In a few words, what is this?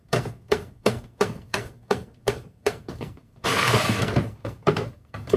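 loose bracket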